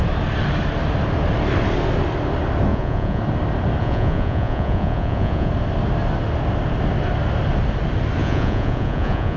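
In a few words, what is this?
vehicle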